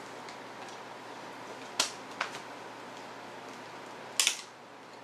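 A few sharp clicks of a CD case being handled as the disc is taken out: two light ones, then a louder double click about four seconds in. Under them is the steady hiss of an air conditioner and fan.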